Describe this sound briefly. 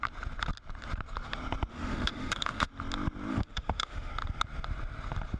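Dirt bike engine running hard on a rough trail, its note rising and falling over and over as the throttle opens and closes. Constant clatter and sharp knocks come from the bike jolting over the rocky ground.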